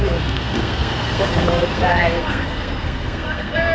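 Parking-lot ambience: a steady low rumble with faint voices speaking underneath.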